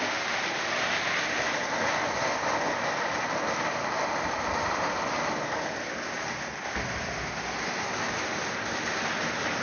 Sound effects > Other
Heavy Rain on Tinroof
This sound was recorded from Oppo F15
rain, raindrops, roof